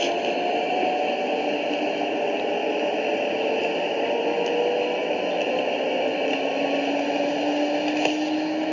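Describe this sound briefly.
Top-loading washing machine in its spin cycle, the drum speeding up: a whining tone climbs slowly in pitch over a steady rushing hum.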